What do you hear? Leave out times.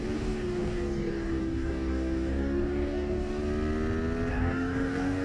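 Yamaha MT-10 SP's crossplane inline-four under way, its note rising through the revs and dropping back at each gear change.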